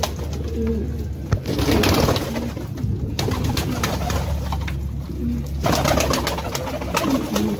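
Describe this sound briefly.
Domestic pigeons cooing, several birds at once.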